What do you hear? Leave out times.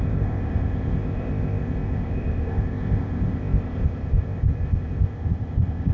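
Airliner engines at high power heard inside the cabin during the takeoff run: a loud, steady rumble with a steady whine over it, and uneven bumps coming through from the runway.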